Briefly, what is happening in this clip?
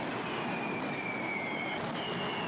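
Fireworks barrage: a dense, continuous crackle and rumble of bursting shells.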